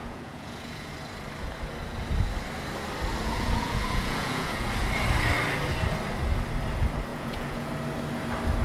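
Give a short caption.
City side-street traffic sound.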